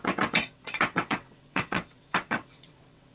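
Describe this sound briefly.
Irregular clusters of short, sharp taps and knocks from spatulas and a metal springform cake tin being handled on a table while batter is smoothed into it, over a faint steady hum.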